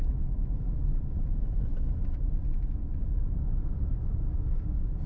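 A vehicle driving on a country road, heard from inside the cabin: a steady low rumble of engine and tyre noise.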